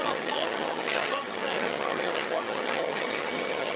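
Steady running noise inside a Class 142 Pacer diesel railbus, with voices talking over it.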